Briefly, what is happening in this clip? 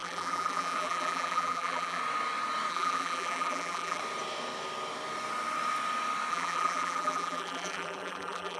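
Hoover Model 28 upright vacuum cleaner running on carpet: a steady high-pitched motor whine over a rush of air, its loudness swelling and dipping as the cleaner is pushed back and forth.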